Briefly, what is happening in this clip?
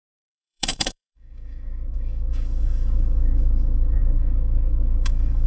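Two short clusters of sharp clicks.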